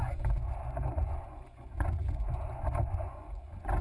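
Oars of a coxed four rowing shell knocking sharply once per stroke, about every two seconds, over a steady wind rumble on the microphone.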